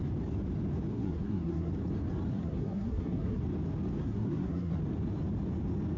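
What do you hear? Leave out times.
Jet airliner cabin noise on landing approach: a steady low rumble of the engines and rushing airflow heard from inside the passenger cabin, with the wing flaps extended.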